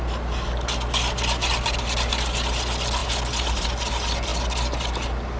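Paintbrush strokes brushing and scraping across a painted board, a quick run of short scratchy strokes that stops shortly before the end, over a steady low hum.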